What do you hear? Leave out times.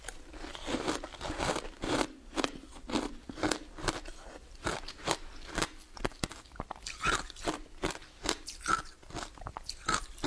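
Packed shaved ice being bitten and chewed: a dense, continuous run of crisp crunches and crackles.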